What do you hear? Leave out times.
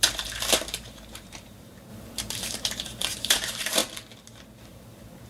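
Foil wrappers of Panini Prizm football card packs being torn open and crinkled by hand, in about five short bursts of crackling.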